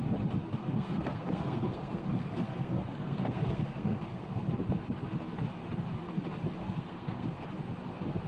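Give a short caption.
A vehicle driving along a concrete road: a steady low rumble with a dense, rapid rattle throughout.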